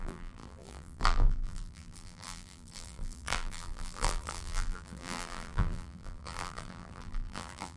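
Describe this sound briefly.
Hockey card pack wrappers crinkling and rustling as packs are torn open and the cards are handled, in a run of short, irregular crackles.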